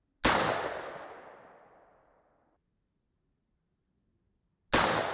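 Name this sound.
rifle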